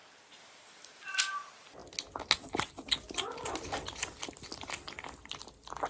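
Two faint, short mews from a very young kitten. Then, from about one and a half seconds in, two kittens eating from a foil tray: a rapid run of wet chewing and smacking clicks, with a brief wavering kitten vocal sound mixed in partway through.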